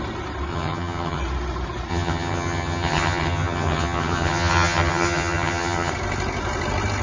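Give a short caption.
Old wheel loader's engine running steadily at low revs as the loader pushes a wheeled cart.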